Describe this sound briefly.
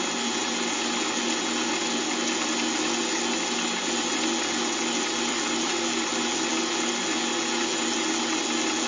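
Mini-lathe running steadily: its motor and gear train give a constant whine with a few fixed tones over an even mechanical noise as the spindle turns a brass workpiece against a 0.5 mm drill bit.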